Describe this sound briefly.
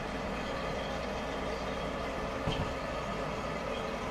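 Old ballcock fill valve in a toilet tank hissing steadily as water runs in to refill the tank after a flush, with its float arm bent down to lower the shut-off level.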